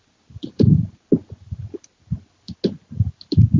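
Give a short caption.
Computer mouse clicking, a series of short separate clicks, mixed with soft low thumps.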